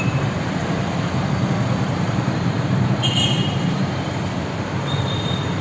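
Steady low rumble of city traffic, with a few brief high-pitched tones, the clearest about halfway through.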